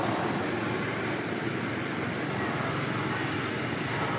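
Steady, even outdoor background noise, a constant hiss with no distinct events.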